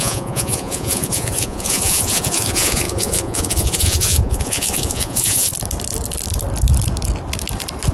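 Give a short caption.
Dense, irregular crackling and scraping of plastic being handled, as the floodlight's housing is pressed and shifted against its mounting bracket.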